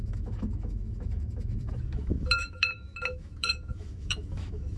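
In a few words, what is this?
mallet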